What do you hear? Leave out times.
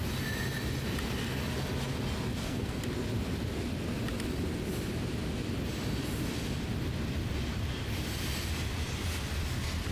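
Open-top freight cars of a CSX freight train rolling past close by, a loud, steady low rumble of steel wheels on the rails.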